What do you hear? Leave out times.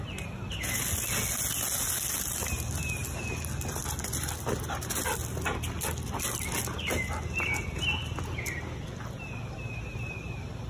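A dog making several short, sharp sounds, with small birds chirping throughout.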